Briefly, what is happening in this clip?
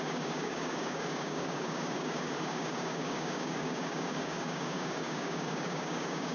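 Steady rushing noise with a low hum from a large aquarium's aeration equipment, air bubbling up through the tank.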